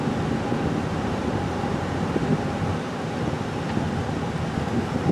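Steady road and engine noise inside the cabin of a vehicle driving at highway speed.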